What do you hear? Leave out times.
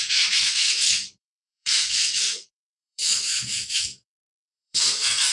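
Compressed air sprayed in a series of short hissing bursts, about seven of them with brief pauses between, blowing dust out of a PC part.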